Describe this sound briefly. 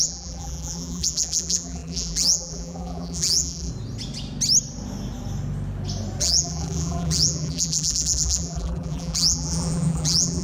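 Purple sunbird calling.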